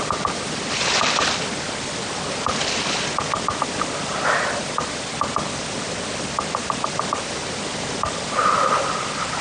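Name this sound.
tapping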